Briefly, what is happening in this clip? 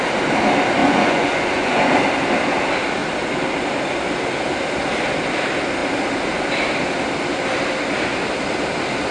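Metro train heard from inside the car running through a tunnel: a steady rumble and rail noise with a thin wheel squeal and a few clicks over rail joints.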